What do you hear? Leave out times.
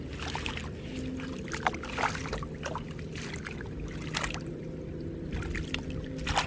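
Hands splashing and sloshing in shallow water, with scattered small splashes and clicks as snails are picked from among water lilies. Under it runs a steady low motor drone.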